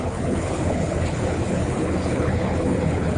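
Steady low rumbling background noise with no distinct events, a little louder from about half a second in.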